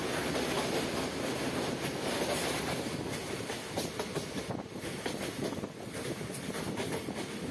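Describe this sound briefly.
A train running along the track.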